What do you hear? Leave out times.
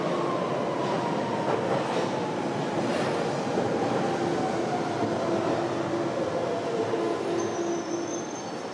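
London Underground 1992 Stock train running into the platform and braking to a stop: a loud rumble of wheels on rail, with a whine from its traction motors that falls steadily in pitch as the train slows.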